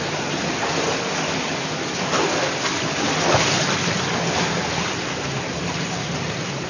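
Steady rush of mine drainage water flowing through a corrugated steel culvert.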